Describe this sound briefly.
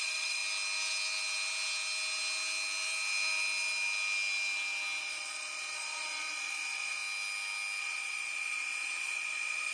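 A rotary tool spinning a cutting bit on a mostly printed CNC router, giving a steady high whine as it mills foam board. Under it, the machine's stepper motors hum at lower pitches that shift and stop and start as the axes move.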